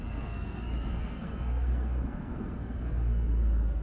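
City street traffic: passing cars with a low rumble that swells about two seconds in and again near the end.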